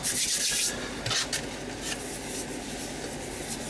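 Hands rubbing and pressing glued die-cut circles down onto a paper art-journal page. There are a few quick scratchy strokes in the first second and one more about one and a half seconds in.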